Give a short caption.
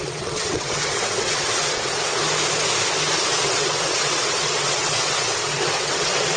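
Choppy water and wind.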